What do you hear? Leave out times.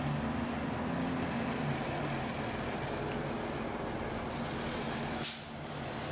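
City transit bus engines running as the buses pull away, with a few short, sharp air-brake hisses.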